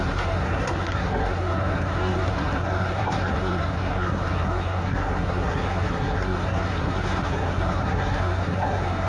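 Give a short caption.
The 2.5-litre four-cylinder diesel engine of a McCormick 434 tractor running steadily, a constant low hum with no change in speed.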